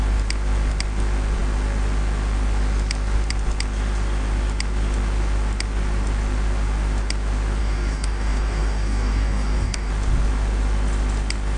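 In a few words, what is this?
computer hum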